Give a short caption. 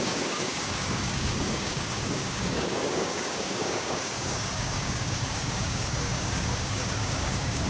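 Steady outdoor noise: a low even hum under a constant hiss.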